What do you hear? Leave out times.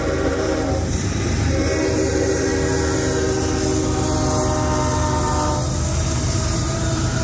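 Union Pacific freight train locomotive blowing its horn for the crossing: two long blasts, a short one and a long one, over the steady rumble of the diesel engines.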